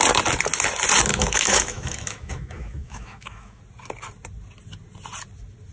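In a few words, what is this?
booster pack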